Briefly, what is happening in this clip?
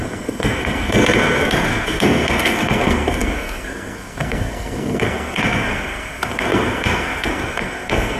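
A white PVC elbow is pushed, twisted and turned by hand onto the overflow pipe fitting of a plastic water tank. Plastic on plastic makes many quick taps and knocks with scraping in between.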